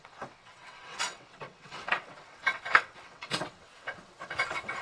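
Metal bar clamps being handled on a wooden door frame: a string of sharp clinks and knocks, some ringing briefly, coming thicker in the second half.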